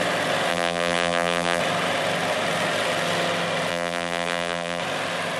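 Sperry-New Holland 1880 Crop Cruiser self-propelled forage harvester running under load while chopping corn and blowing silage into a trailer, mixed with the engine of the tractor pulling the trailer alongside. A steady engine drone with a rushing of chopped crop over it, slowly fading as the machines move away.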